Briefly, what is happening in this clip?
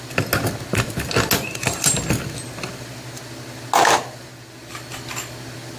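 Hornady Lock-N-Load AP progressive reloading press being worked through .45 ACP rounds: bunches of small metallic clicks and clinks of brass cases and bullets at the shell plate.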